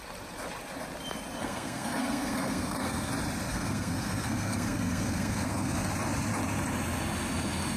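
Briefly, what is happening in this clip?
Mahindra Bolero pickup's engine running as it drives through shallow river water, rising as it comes closer and fading again.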